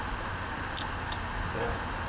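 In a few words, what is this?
ticking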